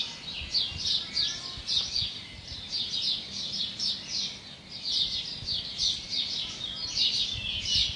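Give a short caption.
Morning chorus of many small birds: dense, continuous high chirping and twittering, with a few lower sliding whistled notes now and then.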